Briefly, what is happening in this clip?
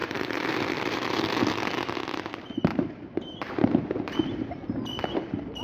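Fireworks going off.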